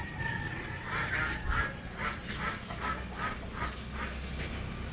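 Backyard fowl calling in a run of short repeated calls, about two or three a second.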